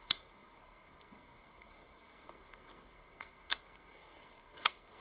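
Sharp metallic clicks of a Brocock Concept XR's 13-shot rotary pellet magazine being loaded and fitted into the air rifle: three loud clicks a few seconds apart, with fainter ticks between.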